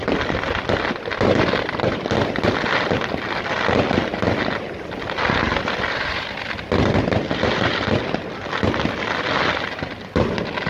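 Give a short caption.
Fireworks display: aerial shells bursting in a rapid, irregular series of sharp bangs, one after another with short gaps.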